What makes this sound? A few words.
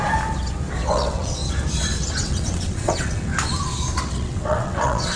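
chicken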